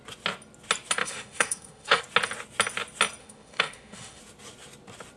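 Hands rolling and shaping bread dough on a floured wooden board: a run of short, sharp clicks and taps against the wood over about four seconds, then only faint rubbing near the end.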